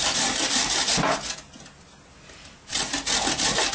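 Carrot grated on a coarse metal grater in quick, even rasping strokes, about six a second. The strokes stop about one and a half seconds in and start again after a pause of about a second and a half.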